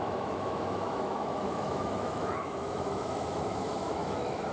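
Shinkansen train running along the platform: a loud, steady rush and rumble of wheels on rail, with a thin steady tone above it and a short rising tone about halfway through.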